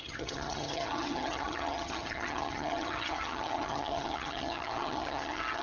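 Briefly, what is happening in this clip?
Dolomite toilet bowl flushed from a concealed cistern by a wall push button.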